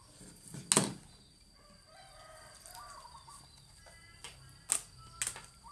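Chickens calling a few times, short calls of several notes that fit a rooster crowing and hens clucking, over a faint steady high tone. A few sharp knocks come in between, the loudest about a second in.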